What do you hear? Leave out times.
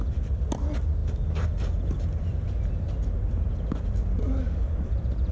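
Tennis rally on a clay court.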